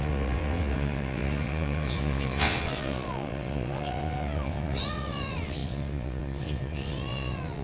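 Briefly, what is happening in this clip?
Kittens meowing.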